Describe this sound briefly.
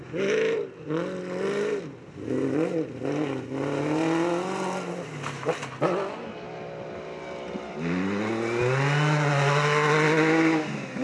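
Off-road rally vehicles' engines under hard acceleration through mud.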